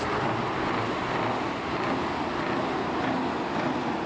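Scania truck engine running loudly through open exhaust pipes, a steady, unbroken sound.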